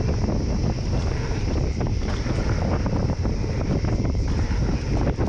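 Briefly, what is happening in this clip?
Wind buffeting the camera microphone and tyres rolling over a dirt singletrack as a Giant Reign electric mountain bike is ridden along the trail, with frequent small knocks and rattles from the bike over bumps.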